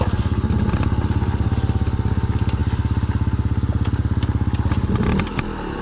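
Small dirt bike engine idling with a fast, even beat; about five seconds in the steady beat breaks up and the sound turns uneven as the bike is worked over the slope. Dry leaves crackle underfoot and under the tyres.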